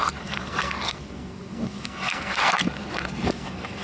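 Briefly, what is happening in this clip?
Cardboard packaging and wired earbuds being handled: irregular rustling, scraping and light clicks as the earbuds and their cable are pressed into a card tray.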